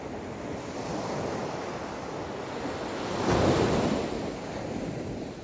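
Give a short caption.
Small ocean waves breaking and washing up onto a sandy beach, the rush of surf swelling and fading with each wave.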